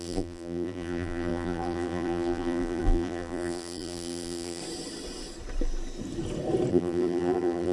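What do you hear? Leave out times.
Scuba diver breathing through an open-circuit regulator underwater.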